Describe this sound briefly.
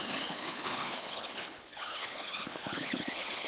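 Radio-controlled off-road truck's motor and gears whining hard under throttle as it climbs a steep slope, the pitch wavering up and down.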